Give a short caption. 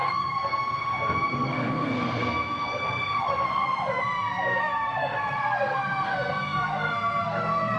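Fire apparatus sirens sounding together as the trucks respond.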